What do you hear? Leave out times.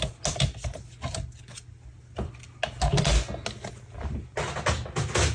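Hands working with cardstock, a photo and a paper trimmer on a craft mat: irregular paper rustling with many small clicks and knocks.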